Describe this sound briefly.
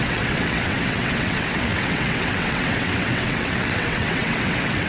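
River water rushing over a shallow, rocky riffle: a steady, unbroken rush.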